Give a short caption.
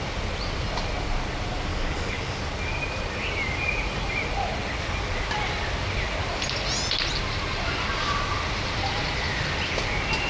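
Small birds chirping and calling on and off over a steady low background rumble.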